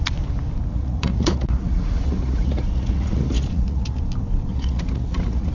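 Handling noise from fishing gear: scattered light clicks and knocks as a landing net and rod and reel are handled with a freshly caught speckled trout in the net, over a steady low rumble.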